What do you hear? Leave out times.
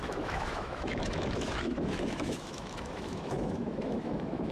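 Fast, strong river current rushing and splashing around people wading across it, with wind buffeting the microphone.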